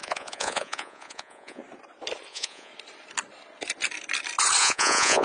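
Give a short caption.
Hands working small plastic parts: scattered clicks, taps and scrapes, with two loud noisy bursts.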